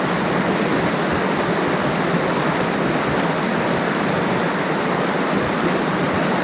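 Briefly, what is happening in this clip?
Mountain stream rushing: a steady, even hiss of flowing water that does not change.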